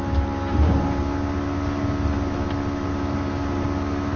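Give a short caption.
Low, steady electrical hum with several steady tones from the lecture-recording setup.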